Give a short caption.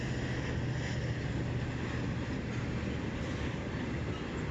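Canadian National freight train's two diesel locomotives approaching with their engines droning, the air horn sounding three blasts.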